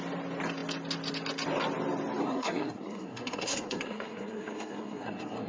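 Irregular clicks and knocks of metal parts and tools being worked inside a wood planer's cast housing, over a steady low hum.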